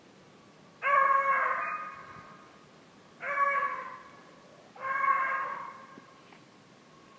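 Young beagle baying on a rabbit's scent: three drawn-out bays about two seconds apart, each trailing off.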